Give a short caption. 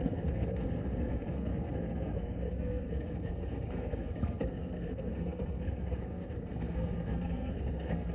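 Skyline Luge gravity cart rolling down the paved track: a steady rumble of its wheels on the surface.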